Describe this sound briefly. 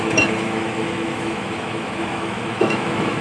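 A steel cooking pot and a ceramic serving bowl clinking as thick curry is scooped from one into the other.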